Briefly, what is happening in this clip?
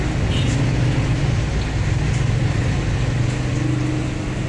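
Steady low mechanical hum, like an engine or motor running.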